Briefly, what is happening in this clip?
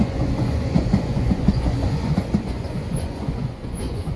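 Madrid Metro 6000-series electric train running past on open track.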